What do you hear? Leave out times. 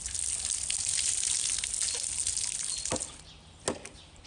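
A small hatchet chopping into a large fish on a thick wooden board, cutting through near the head: about a dozen sharp chops, singly and in quick pairs, with pauses between.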